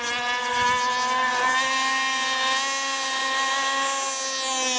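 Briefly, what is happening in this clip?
Electric RC speedboat running flat out on the water, its motor giving a steady, high-pitched whine that shifts slightly in pitch as the boat turns and passes.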